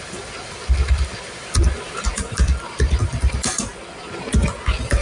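Computer keyboard typing: a run of irregular, quick keystrokes starting about a second in.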